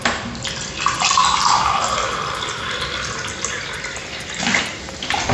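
Liquid poured into a small glass tumbler, a trickling pour of about two seconds starting a little over half a second in, followed by a few sharp knocks near the end.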